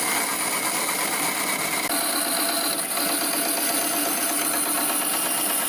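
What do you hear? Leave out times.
Band saw running and cutting through a thick pine board, a steady loud rasp of the blade in the wood.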